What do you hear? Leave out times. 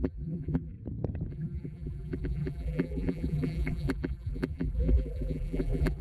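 Water noise picked up by a camera held underwater in a swimming pool: a muffled low rumble with frequent, irregular sharp clicks and crackles.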